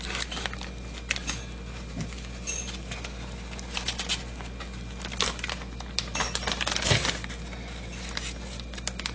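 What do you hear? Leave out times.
A plastic Ziploc bag crinkling and crackling in irregular bursts as it is handled, with marinade and thawing meat inside.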